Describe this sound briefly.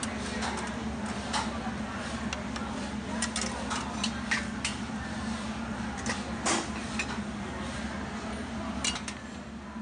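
Metal serving tongs and lids clinking against stainless-steel dim sum steamer baskets and a plate, in scattered sharp clicks, over a steady low hum and background chatter.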